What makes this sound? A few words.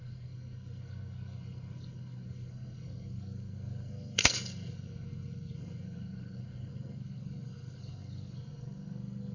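pellet impact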